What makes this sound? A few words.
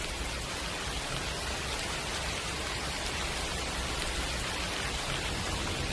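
rain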